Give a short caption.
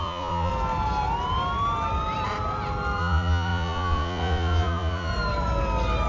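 Several fire engine sirens wailing at once, their rising and falling pitches overlapping one another, over the low rumble of the trucks' engines as the convoy passes.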